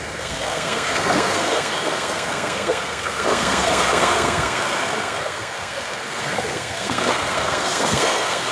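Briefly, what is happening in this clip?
Small waves lapping and breaking on a sand-and-pebble shore.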